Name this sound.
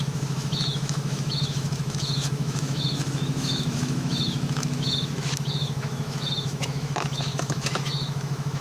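animal call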